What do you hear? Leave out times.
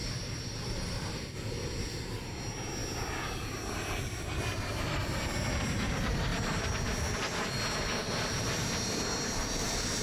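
Twin Turbomeca Marboré turbojets of a Fouga CM.170 Magister in flight.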